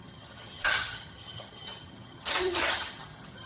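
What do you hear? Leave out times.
Toy Nerf blaster shots.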